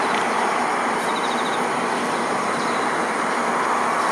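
Jet engines of an Embraer E-Jet airliner on landing approach, heard from the ground as a steady, even rushing noise.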